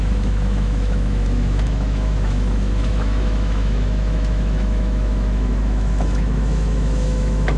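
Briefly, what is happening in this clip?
Excavator's diesel engine running steadily under load, heard from inside the cab, as the boom and bucket dig, with a few short knocks and scrapes.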